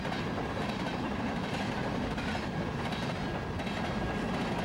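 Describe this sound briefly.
Covered hopper cars of a freight grain train rolling past at speed, their wheels clattering over the rail joints in a steady clickety-clack. A thin, steady high ring runs through the latter half.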